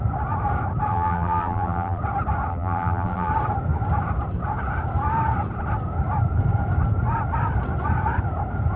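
Blizzard wind howling steadily, a wavering whistle-like howl over a low rumble of gusts.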